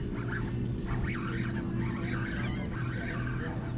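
Party fishing boat's engine running with a steady low hum, and a few short bird calls near the start and around the middle.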